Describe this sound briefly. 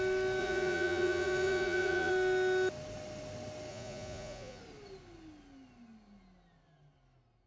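Raitool 800 W trim router running with a 45° chamfer bit, cutting the edge of birch plywood.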